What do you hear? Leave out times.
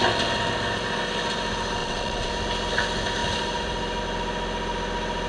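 An engine running steadily.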